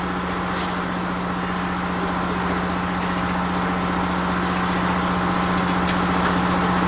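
Engine running at a steady speed: a constant low hum that does not change.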